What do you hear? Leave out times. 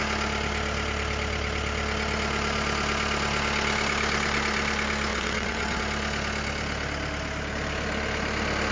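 Takeuchi TL250 compact track loader's diesel engine idling steadily.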